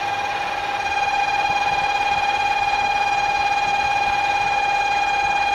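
Platform departure buzzer sounding one steady, slightly warbling high tone, the signal that the waiting diesel railcar is about to leave.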